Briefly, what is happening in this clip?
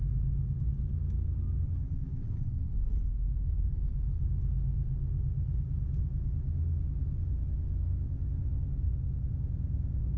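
Volvo FH 460 truck's 13-litre six-cylinder diesel engine running on the move, a steady low rumble.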